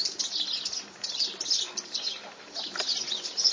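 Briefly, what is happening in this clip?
Many small birds chirping at once, a dense chorus of short, high calls overlapping one another.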